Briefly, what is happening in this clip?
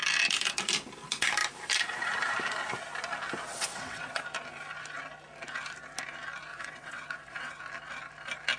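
A marble rolling and clattering down a plastic marble-run track.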